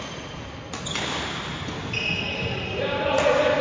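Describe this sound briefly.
Badminton rackets striking shuttlecocks: sharp, irregular hits from several courts, echoing in a large hall, with people's voices in the background.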